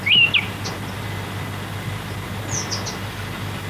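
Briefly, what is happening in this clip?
Spotted flycatchers at the nest giving short, thin, high chirps.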